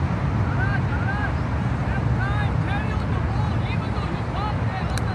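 Distant shouts and calls of football players across the pitch over a steady low rumble, with a few sharp clicks near the end.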